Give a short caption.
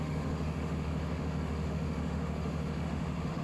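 Boom truck's engine idling steadily.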